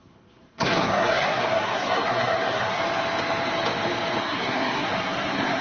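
Metal lathe switched on about half a second in and running steadily, with a faint steady tone in its noise. It is spinning a 7075 aluminum link bar onto a tap that a wrench holds still, threading the drilled end.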